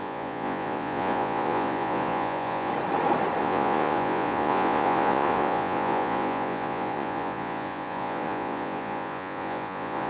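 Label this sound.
motorcycle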